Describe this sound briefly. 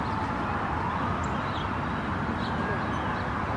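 Distant emergency siren wailing up and down over steady outdoor background noise, with faint bird chirps.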